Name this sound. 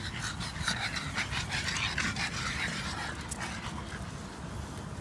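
dog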